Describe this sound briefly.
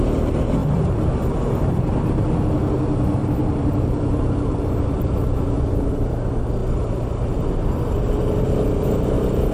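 Motorcycle engine running while riding, its note rising and falling with the throttle.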